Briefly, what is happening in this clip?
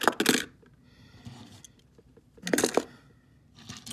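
Small die-cast metal toy trucks clattering as they are picked up, set down on a tabletop and slid into a clear plastic compartment case.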